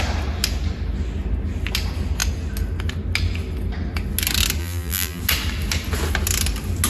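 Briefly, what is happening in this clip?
Ratchet wrench clicking in irregular runs over a low workshop hum as the cylinder head bolts of a Volvo D13C engine are tightened.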